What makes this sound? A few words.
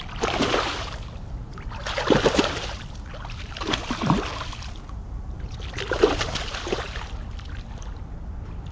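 water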